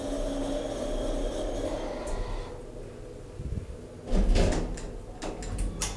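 Hydraulic passenger elevator: a steady hum stops about three seconds in, then a heavy thump is followed by a run of sharp clicks and clunks from the door mechanism.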